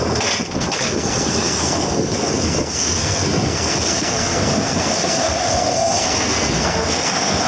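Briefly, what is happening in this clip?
Roller coaster car running along its tubular steel track: a steady rumble and rattle of the wheels with rushing air.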